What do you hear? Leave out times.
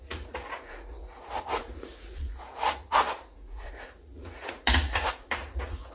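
Soft, irregular rustling and rubbing with light knocks from a seated person's legs moving: sheer nylon pantyhose brushing and a red suede high-heeled pump dangling and slipping on the foot, with a few dull low thumps.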